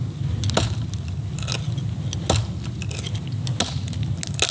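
TB Outdoors Vengeur survival knife blade striking and stabbing point-first into a dry log: a handful of sharp, irregular knocks and cracks of wood, the loudest about halfway through and several close together near the end.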